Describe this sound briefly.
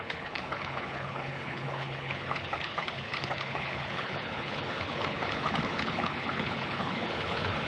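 H0-scale model passenger train rolling along the track, its wheels making a rapid fine clicking over the rail joints, with a low steady hum at times.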